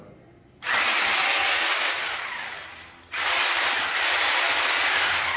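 A handheld corded power tool run twice. Each run is a loud rushing noise about two seconds long that starts suddenly and dies away.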